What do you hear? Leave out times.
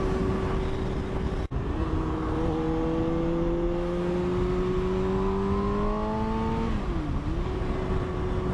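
Kawasaki Ninja ZX-6R inline-four sport-bike engine heard from the rider's seat under heavy wind rush. It cruises at a steady pitch.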